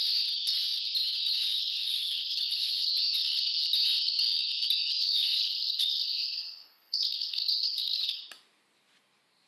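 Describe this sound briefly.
Recorded swiftlet calls played through a loudspeaker by a swiftlet-house lure sound system.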